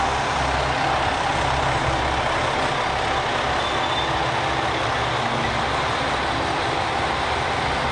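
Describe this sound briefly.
JR Shikoku 2000-series diesel express train running its diesel engines as it moves slowly along the platform, a steady mechanical throb.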